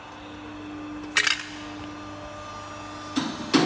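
Electric motor of a pipe bender's hydraulic oil pump running with a steady hum. A sharp metallic clink comes about one and a half seconds in, and two louder knocks near the end.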